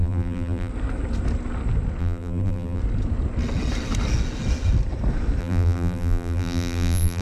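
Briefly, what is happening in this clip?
Mountain bike ridden on a dirt trail: wind rushing over the microphone and tyres rumbling over the ground.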